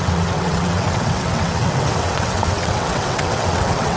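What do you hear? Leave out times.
Steady sizzling of food frying in a pan on a camp stove.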